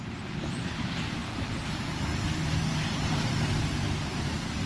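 A motor vehicle engine running steadily under a constant hiss of noise, swelling slightly about halfway through.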